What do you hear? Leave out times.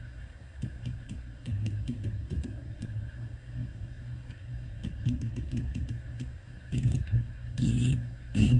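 Rifle scope elevation turret with 0.1 mrad clicks being turned by hand: a long run of small, quiet detent clicks.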